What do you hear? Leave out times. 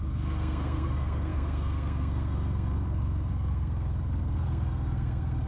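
Motorcycle engine running steadily while riding up a rough mountain road, with a constant low rumble.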